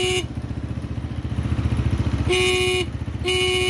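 Honda CG125's electric horn sounding in short blasts: one cuts off just after the start, then two more about a second apart in the second half, over the single-cylinder engine idling. The horn is running off a capacitor fitted in place of the dead battery, and it is working properly.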